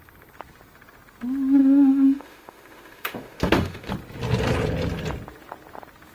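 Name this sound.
cabinet door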